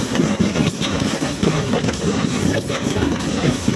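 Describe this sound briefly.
Blackstone oil engine running.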